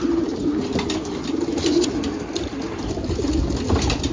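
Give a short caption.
A flock of young racing pigeons cooing together in their loft: a continuous low, overlapping coo with a few faint clicks scattered through it.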